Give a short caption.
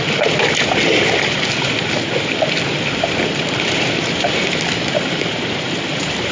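Mud and water sloshing in a water buffalo's wallow.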